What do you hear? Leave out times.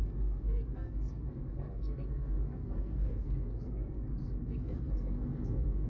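Steady low rumble of a car's engine and tyres on the road, heard from inside the cabin while driving through town.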